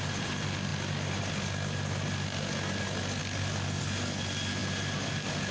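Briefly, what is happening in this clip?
Helicopter running with its main rotor turning: a steady low drone with a thin, steady high whine from the turbine engine over it.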